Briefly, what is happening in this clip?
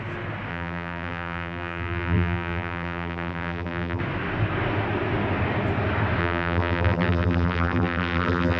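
British Airways Boeing 747-400 on final approach.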